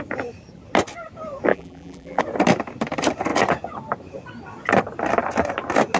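Irregular knocks and clatters of hard objects being handled, some sharp and loud, at uneven intervals.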